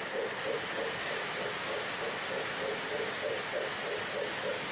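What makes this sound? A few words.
model train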